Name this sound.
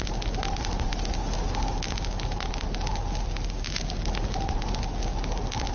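campfire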